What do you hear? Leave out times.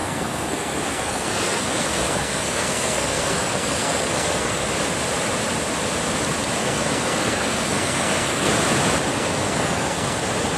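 Ocean surf: waves breaking and washing in a steady rush of water noise, whose level and tone change abruptly a few times.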